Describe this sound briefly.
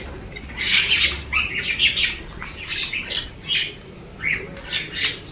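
Flock of mynas calling: a quick run of scratchy, noisy calls, one after another with short gaps.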